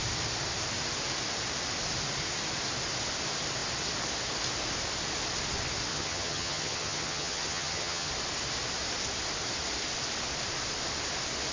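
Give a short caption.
Steady heavy rain falling, an even hiss with no pauses.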